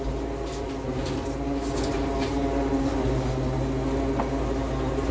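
Vacuum cleaner running with a steady hum. A metal spoon clinks lightly against a glass jar about four seconds in.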